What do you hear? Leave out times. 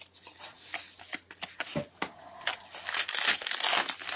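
Foil wrappers of Panini Prizm basketball card packs crinkling and tearing as gloved hands rip them open. A few rustling bursts.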